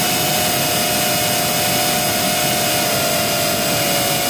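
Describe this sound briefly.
Brushless motors and propellers of a GEPRC CinePro 4K cinewhoop FPV drone whining steadily in flight, heard through the drone's own camera over a loud hiss of wind and prop wash. The whine is several close tones that drift apart and back together a few times as the throttle changes.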